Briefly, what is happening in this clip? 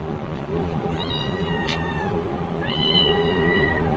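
Stray cats meowing.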